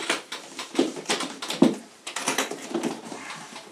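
A hard guitar case being opened: a string of small clicks and knocks from its latches and lid, with one sharper knock a little before the middle.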